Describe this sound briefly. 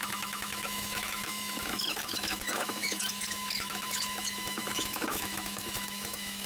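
Thin plastic sheeting crinkling and rustling as it is unrolled and handled, with scattered sharp clicks.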